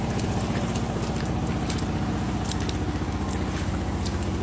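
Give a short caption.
A small engine running steadily at a low, even pitch, with scattered sharp clicks and crackles over it.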